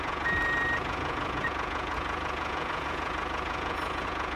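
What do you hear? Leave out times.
Tractor engine running steadily with a knocking beat.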